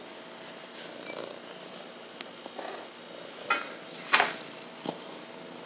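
Domestic cat purring softly, with a few short, louder rustles as its fur rubs against the microphone, the loudest just before four and a half seconds in.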